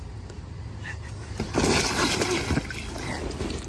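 Water splashing and sloshing in a shallow inflatable pool as a child slides into it, a rush of splashing that starts a little under halfway through and lasts about a second and a half.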